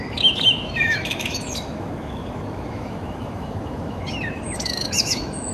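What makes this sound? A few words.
songbird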